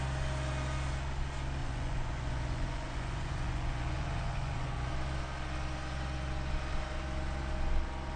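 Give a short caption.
John Deere 2025r compact tractor's three-cylinder diesel engine running steadily as it drives a loaded front-end-loader bucket of rock.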